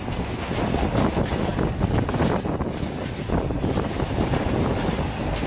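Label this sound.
freight train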